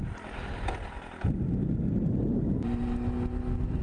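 Yamaha R1 inline-four sport bike pulling away and accelerating, its engine rumble mixed with wind rushing over the microphone, which gets louder about one and a half seconds in. Near the end the engine settles into a steady note.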